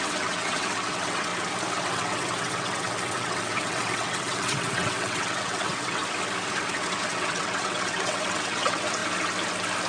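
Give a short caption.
Steady trickling and bubbling of water in an aerated aquaponics tilapia tank, with a low steady hum underneath.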